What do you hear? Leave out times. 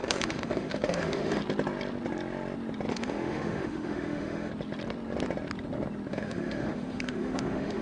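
Two-stroke single-cylinder Yamaha motorcycle engine under way on a muddy track, heard from the rider's seat.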